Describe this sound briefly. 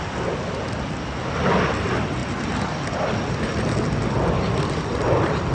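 Jet airliner climbing away, heard as a steady rumble, with wind buffeting the phone's microphone in a few gusts.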